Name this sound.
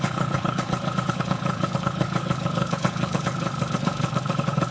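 motorcycle engine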